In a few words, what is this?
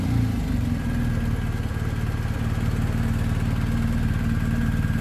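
motorcycle engine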